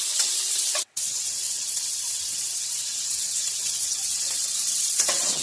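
Chopped onion, ginger and tomato sizzling in hot oil in a nonstick pot as a spatula stirs them. The sizzle cuts out completely for a moment about half a second in, then carries on steadily.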